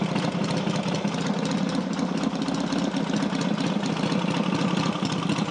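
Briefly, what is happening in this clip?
Matchless G12 650 cc parallel-twin engine, freshly rebuilt and warm, idling steadily on the stand.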